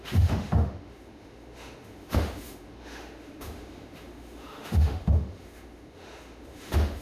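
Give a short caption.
Repeated thuds of a person doing burpees on a gym floor mat.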